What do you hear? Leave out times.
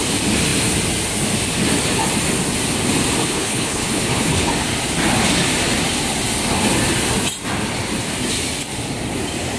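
Aluminium coil processing line running: a steady, loud mechanical noise from the rollers and winding machinery as colour-coated aluminium strip is fed through and rewound onto a coil.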